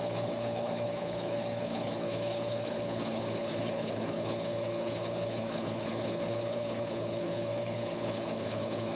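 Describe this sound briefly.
Tractor engine running at a steady idle, warming up before the silage blower is loaded.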